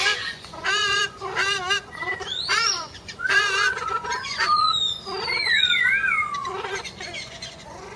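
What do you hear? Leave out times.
Songbirds singing.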